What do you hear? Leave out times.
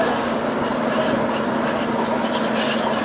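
TTC Flexity Outlook streetcar rounding a tight loop track and drawing near, growing louder.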